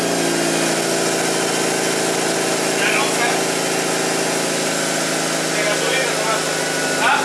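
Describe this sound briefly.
Mitsubishi Lancer Evolution 9's 4G63 turbocharged four-cylinder engine idling steadily through a freshly fitted test pipe in place of the catalytic converter, so the exhaust runs catless.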